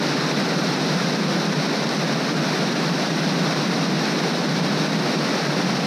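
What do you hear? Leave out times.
Rushing water of a cascading creek and waterfall, a steady dense hiss with no pitch.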